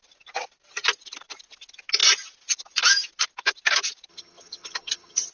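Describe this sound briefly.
Irregular short clacks, taps and scrapes of wooden boards and hand tools being handled while a melamine blockboard cabinet frame is put together.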